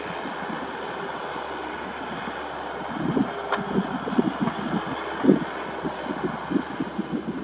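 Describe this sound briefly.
JCB JS205SC crawler excavator's diesel engine running steadily at a distance.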